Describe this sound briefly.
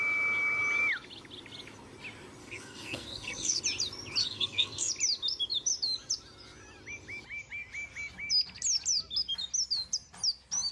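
White-eyes (pleci) singing: quick, high twittering phrases in repeated runs with short pauses.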